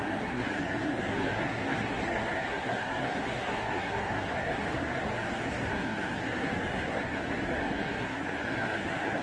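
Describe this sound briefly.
Freight train passing close at speed.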